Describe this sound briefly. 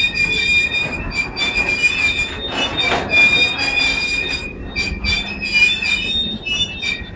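Freight train of tank wagons rolling past close by, its steel wheels squealing on the rail in a high, steady whine that breaks off and comes back. Quick clicks and a low rumble run under the squeal.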